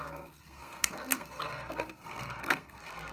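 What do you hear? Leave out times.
Two Beyblade Burst spinning tops whirring across a plastic Beystadium, with several sharp clacks as they strike each other.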